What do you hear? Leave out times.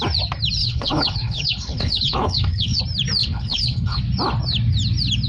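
A chorus of chicks peeping.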